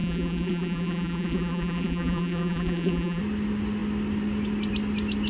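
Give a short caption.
A steady low electrical hum.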